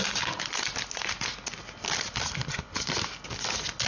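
Scissors snipping open a plastic art-card pack, and the wrapper crinkling as it is handled: a run of irregular crackles and clicks.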